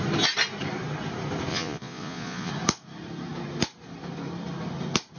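Hand hammer striking a steel hoe blade, cut from a disc plough, on an anvil: five sharp metallic blows at irregular gaps of about a second, one of them lighter.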